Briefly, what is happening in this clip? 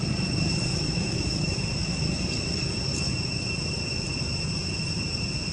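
Steady high-pitched drone of insects, two even tones held throughout, over a loud steady low rumble.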